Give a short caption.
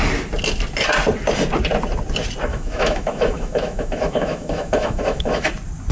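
Scattered light clicks and metal taps as bolts are started by hand into a new engine mount, with breathing close to the microphone.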